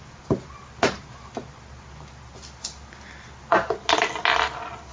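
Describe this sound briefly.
Glue stick and paper being handled on a tabletop: a few sharp plastic clicks and taps.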